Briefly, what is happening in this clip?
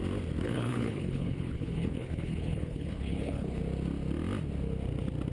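Yamaha YFZ450 quad's single-cylinder four-stroke engine running under way, steady for most of the time.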